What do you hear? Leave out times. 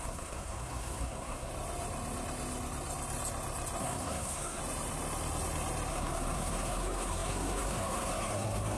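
Tractor diesel engine working hard under load, hauling a sand-laden trolley through soft ground.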